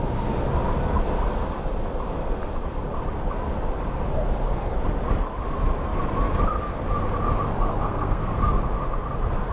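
Steady rush of wind and road noise with a Honda ADV150 single-cylinder scooter engine underneath, cruising on the move. A faint wavering whine comes in over the second half.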